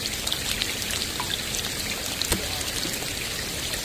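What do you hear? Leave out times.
Steady rain falling on a lake and the forest around it: an even hiss full of separate drop hits, a few nearby drops louder than the rest.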